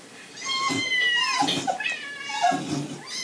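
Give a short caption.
Cats meowing over and over on a video played through a tablet's speaker: many short, high-pitched mews, often falling in pitch and sometimes overlapping.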